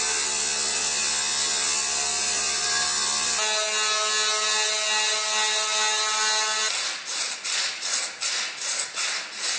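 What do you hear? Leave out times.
Electric detail sander with a triangular pad running against wood, a steady motor hum whose pitch shifts between passes.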